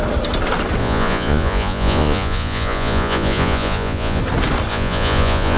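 Mountain bike rolling down a bumpy dirt trail: steady tyre rumble with a constant rattle and clatter of the bike over the rough ground, and wind buffeting the microphone.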